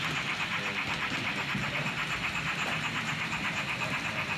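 H0-scale Märklin model of a class 75 tank steam locomotive running with its passenger train, giving a fast, even rhythm of about six beats a second.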